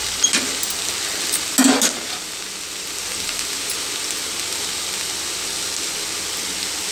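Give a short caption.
Ponnaganti greens and chana dal frying gently in oil in a kadai on low heat, a steady soft sizzle.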